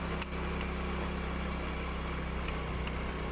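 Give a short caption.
Small motorcycle engine running steadily while riding.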